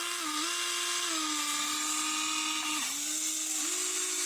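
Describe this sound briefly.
Electric motors of a Huina RC excavator whining as it digs and swings loads of soil.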